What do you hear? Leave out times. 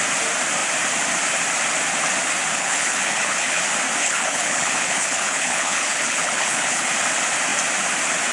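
Small tiered garden waterfall splashing steadily down rocks into a pool: an even, unbroken hiss of falling water, bright and high with little deep rumble.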